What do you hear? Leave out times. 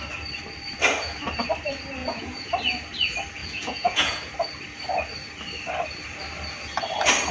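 Chickens clucking and giving short calls while an Aseel rooster pecks grain, with sharp taps of its beak against the ground and plastic feeder.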